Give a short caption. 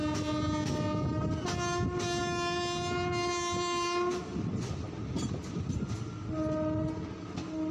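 Train's two-tone locomotive horn sounding from up ahead while riding in a coach.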